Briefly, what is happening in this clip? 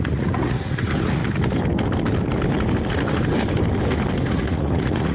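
Mountain bike descending a rough trail: a steady rush of wind buffeting the microphone over the rumble of the tyres.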